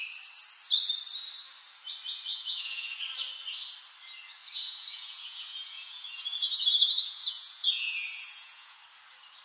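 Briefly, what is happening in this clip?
Birdsong.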